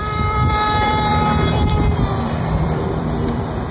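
Distant RC model airplane flying overhead, its motor and propeller making a steady droning hum that fades away.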